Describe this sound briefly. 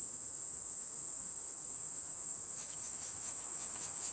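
Steady high-pitched drone of insects calling outdoors, the loudest sound throughout.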